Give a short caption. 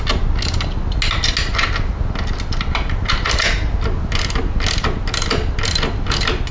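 Hand ratchet clicking in short, cramped swings as bolts are run in, only about one click per swing.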